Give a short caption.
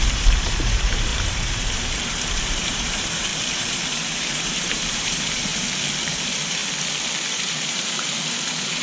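Steady, rain-like hiss of a pond fountain's spray falling back onto the water.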